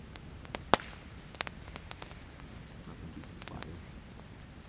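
Campfire crackling: scattered sharp snaps and pops at irregular intervals, one louder snap about a second in, over a low steady hiss.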